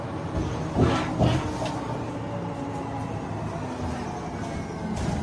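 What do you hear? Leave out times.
Ride inside a moving tram: a steady electric motor hum over the rolling rumble.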